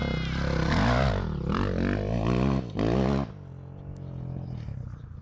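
Motocross dirt bike engine revving hard, its pitch rising and falling as the bike passes close over a jump. After about three and a half seconds it drops to a quieter, steady engine sound as the bike rides away.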